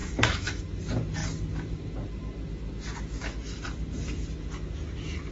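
Collage journal cards and paper tags being handled and leafed through by hand: soft, scattered paper rustles and light card taps, the sharpest about half a second in, over a faint low hum.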